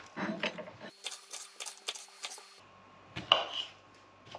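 Kitchen knife chopping bell pepper and pineapple on a wooden cutting board: the blade taps the board in a quick run of strokes, then a few single, louder knocks.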